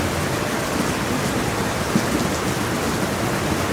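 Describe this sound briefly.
Steady rain falling on leaves and wet ground, an even hiss of many drops.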